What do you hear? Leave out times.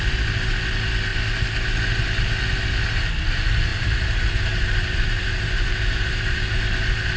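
Orcal Astor 125 motorcycle's 125 cc engine running as it is ridden, under heavy wind rumble on the camera's microphone.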